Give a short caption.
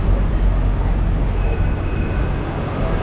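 Street traffic rumble with an electric tram passing.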